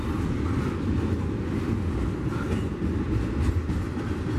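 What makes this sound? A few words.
freight train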